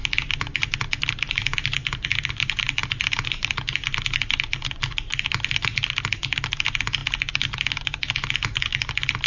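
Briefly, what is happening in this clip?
Fast, continuous typing on a Sessantacinque 65% custom mechanical keyboard with lubed Cherry MX Black linear switches in a polycarbonate plate and CRP R4 keycaps.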